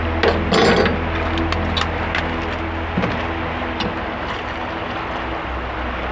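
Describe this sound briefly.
Camp coffee gear being handled.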